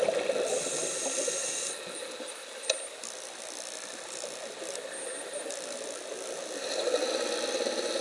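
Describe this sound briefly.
Scuba diver's breathing heard underwater through the camera housing.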